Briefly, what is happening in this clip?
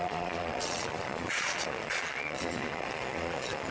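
Narrow-gauge train running along the track: a steady rumble of the carriage with irregular clacks from the wheels passing over rail joints.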